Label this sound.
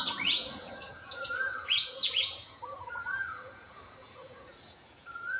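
birds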